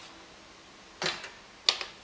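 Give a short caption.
Base-ten tens rods being set down one at a time on a table, each making a light tap or click at irregular intervals.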